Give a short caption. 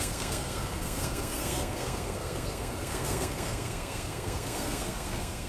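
A DB electric locomotive passes close by with a loud humming whine that drops slightly in pitch as it goes past. A long iron ore train of hopper wagons follows, rolling by with a steady rumble of wheels and occasional clacks over the rail joints.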